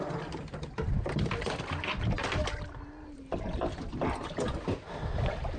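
Irregular knocks and thumps on a fishing boat as a hooked kingfish is hand-lined in alongside.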